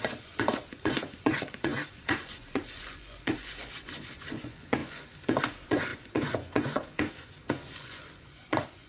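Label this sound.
spatula and bowl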